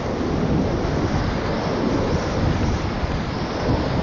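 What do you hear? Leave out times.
Loud, steady rushing of whitewater rapids as a kayak runs through them, with water splashing against the camera.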